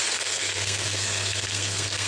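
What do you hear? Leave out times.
Marinated fish steaks frying in hot oil in a large iron kadhai, sizzling and crackling steadily.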